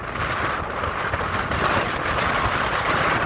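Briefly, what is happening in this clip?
Small birds chirping in short repeated calls over a low hum.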